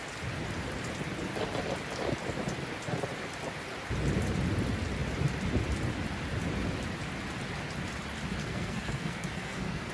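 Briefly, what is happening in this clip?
Steady rain with low rumbles of thunder swelling up several times.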